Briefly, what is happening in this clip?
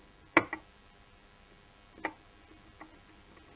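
Irregular small clicks and taps of a screwdriver working screws in the plastic and chrome steering-wheel trim that carries the shift paddles and buttons.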